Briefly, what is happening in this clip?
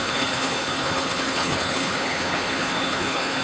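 Hot spring-coiling machine running: a steady, loud machinery noise with a constant hum and a few held tones as the mandrel winds red-hot rod into a large coil spring.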